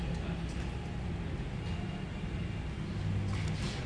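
Steady low rumble of room background noise, with a couple of faint clicks near the end.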